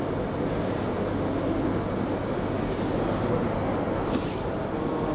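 Steady low hum and rumble of running machinery, with a brief faint hiss near the end.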